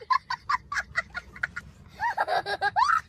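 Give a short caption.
Laughter.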